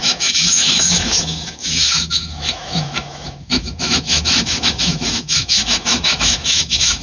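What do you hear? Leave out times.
Small brass retaining clip being rubbed by hand against an abrasive to deburr and ease its edges.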